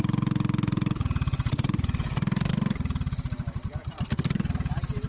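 Small single-cylinder go-kart engine running just after a cold pull start, firing rapidly and given throttle to keep it going, then easing off a little about three seconds in.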